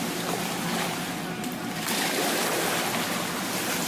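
Wind noise on the microphone over open lake water, with light water lapping: a steady rushing hiss with a slight swell about two seconds in.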